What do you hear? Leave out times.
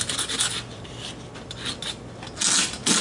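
A hand scraper rasping over a Briggs & Stratton 11 HP cylinder head in quick scratchy strokes, working off stubborn head-gasket remains and carbon. The scraping comes in several runs with short pauses between them.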